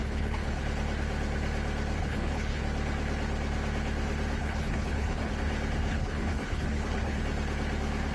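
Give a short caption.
Engine of a TimberKing 2020 portable bandsaw mill running steadily at a constant speed.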